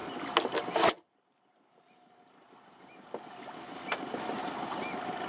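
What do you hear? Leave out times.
Small boat's outboard motor running steadily under way, with a constant hum and scattered knocks.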